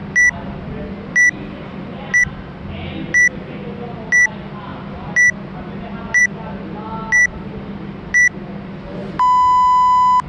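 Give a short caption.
Workout countdown timer.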